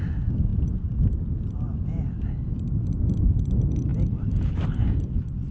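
Wind buffeting the microphone, a loud rough rumble, with faint clicking from a small ice-fishing reel being cranked in.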